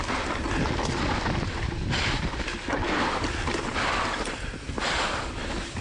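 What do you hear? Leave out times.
Wind buffeting the microphone over the rumble and clatter of a mountain bike riding down a rough dirt trail, with frequent sharp knocks as it hits bumps.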